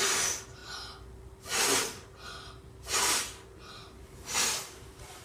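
A child blowing hard puffs of breath at a styrofoam boat floating in water to push it along: four puffs, about a second and a half apart.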